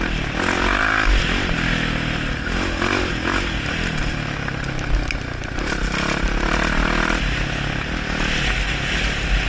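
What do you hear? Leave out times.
Dirt bike engine being ridden hard, its pitch rising and falling again and again as the rider works the throttle and gears. A few sharp knocks and rattles come from the bike going over rough ground.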